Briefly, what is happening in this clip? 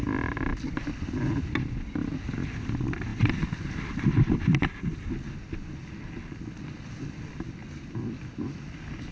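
Wind buffeting the on-board camera microphone over water rushing and splashing along the hulls of a Prindle 18-2 catamaran sailing at speed. Irregular sharp slaps and knocks come through it.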